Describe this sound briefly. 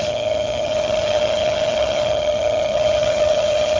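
APS RDR-1036 drill line spindle milling a circular hole in steel plate, the cutter travelling round the circle. A steady high cutting whine runs throughout.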